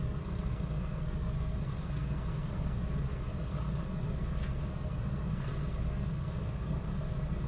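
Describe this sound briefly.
Fendt 412 Vario tractor's diesel engine idling steadily, heard from inside the cab, with a couple of faint clicks.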